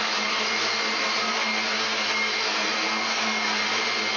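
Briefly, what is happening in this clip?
Kirby Sentria vacuum cleaner's motor, fitted with the staircase/mattress attachment, switched on and spinning up with a rising whine.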